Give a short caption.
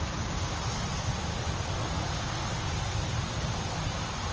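Steady rushing noise from a SEPTA Silverliner IV electric commuter train running away along the track, with a low wind rumble on the microphone underneath.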